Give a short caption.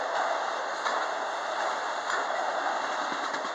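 Freight train of autorack cars rolling past close by: steady noise of steel wheels on the rails with scattered clicks.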